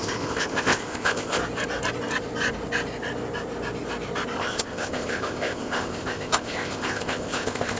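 Springer spaniel panting rapidly and hard close to the microphone, out of breath from chasing a frisbee. A few sharp clicks come through around the middle and later on.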